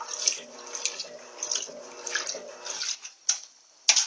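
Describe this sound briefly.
Electrolux 12 kg top-load washing machine agitating a load of bedsheets on its turbo setting.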